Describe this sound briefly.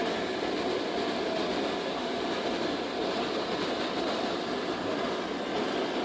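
Single-disc rotary floor machine running steadily on carpet, its motor and spinning pad giving a constant mechanical hum and rush.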